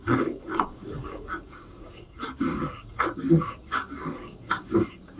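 Small metal spokeshave shaving the handle of a wooden rice scoop: about a dozen short scraping strokes as the blade lifts curls of wood, with a pause about two seconds in.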